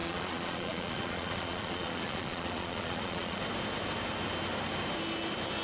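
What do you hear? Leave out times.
Steady, loud machine noise of a running electroplating line: a constant rushing hiss with a thin high whine held through it.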